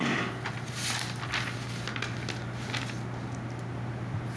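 Room tone in a meeting chamber: a steady low electrical or ventilation hum, with one short sharp sound about a quarter second in and scattered light clicks and rustles after it.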